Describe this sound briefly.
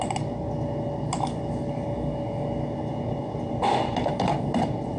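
Keys of a desk calculator pressed in short irregular runs with pauses between them.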